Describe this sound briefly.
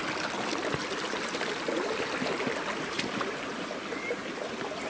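Creek water running and trickling over rocks, a steady rushing hiss, with a few faint clicks.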